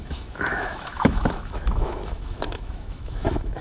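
Scattered sharp knocks and clicks of gear being handled aboard a plastic kayak, over water lapping at the hull.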